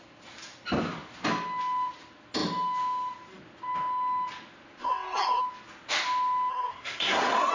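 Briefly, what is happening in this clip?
A car door thumps.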